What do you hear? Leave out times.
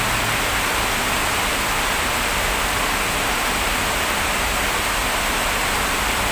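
Heavy rain falling, a steady even hiss that does not let up.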